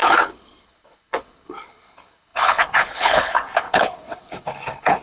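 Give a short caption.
Packaging being handled as a ring light is unboxed: cardboard box lid lifted and the plastic-wrapped ring light drawn out, with crinkling plastic and rustling cardboard.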